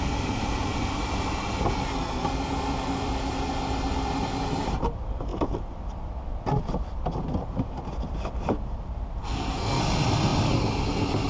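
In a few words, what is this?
power tool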